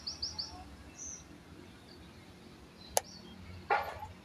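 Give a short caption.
Small birds chirping in quick series of three or four high notes, repeated several times, over faint low rumbles.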